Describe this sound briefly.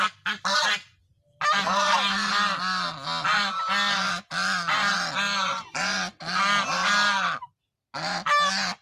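A small flock of white domestic geese honking, several at once, in quick repeated calls.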